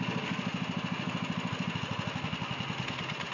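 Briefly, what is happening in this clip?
Small petrol engine driving a compost grinding mill, switched off.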